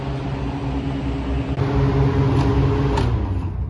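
Steady low mechanical hum of fans or machinery in a small room, a little louder in the middle, with a couple of faint clicks near the end.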